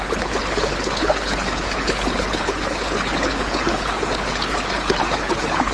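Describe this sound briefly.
Shallow mountain stream flowing over stones.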